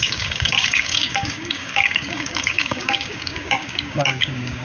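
A bhatura deep-frying in hot oil in an iron kadhai: a steady sizzle with frequent, irregular sharp crackles and pops, while a ladle spoons hot oil over the puffing dough.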